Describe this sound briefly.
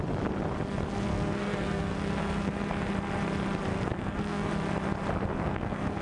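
Rotors and motors of a radio-controlled aircraft heard from its onboard camera: a steady hum whose pitch shifts up and down as the craft manoeuvres, mixed with heavy wind rush on the microphone.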